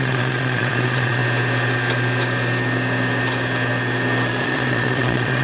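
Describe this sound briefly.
Flatbed tow truck's hydraulic winch system running under the control lever, paying out cable as a pickup truck rolls down the tilted bed: a steady low hum with a steady high whine over it.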